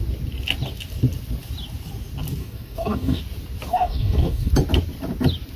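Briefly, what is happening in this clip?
Steel wrench clicking and knocking against the nut and metal body of a corroded RV storage-bin cam lock as it is worked loose for removal. The clicks are sharp and irregular.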